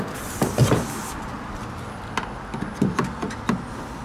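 Tesla Supercharger connector handled: a cluster of knocks as it comes off the post about a second in, then a few sharp plastic clicks and taps as it is pushed into the Model S charge port near the end.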